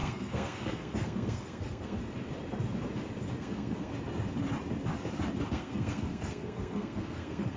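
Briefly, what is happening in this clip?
Freight train of PKP Cargo hopper wagons rolling past close by: a steady rolling rumble packed with the clatter of wheels over the rails, with no break.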